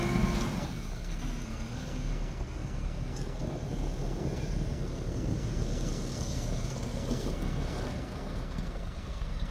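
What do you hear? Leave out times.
Arbos P5130 tractor's diesel engine running as the tractor drives, its pitch rising and falling a few times as it speeds up and eases off.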